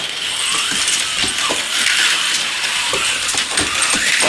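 AFX slot cars running on a plastic race track: small electric motors and gears whirring steadily, with many short clicks and rattles as the cars go round.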